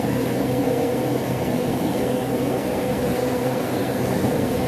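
Steady low hum of room tone, with a faint even drone and no distinct events.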